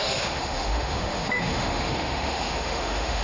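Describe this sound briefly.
Electric 1/8-scale RC off-road buggies running on the track.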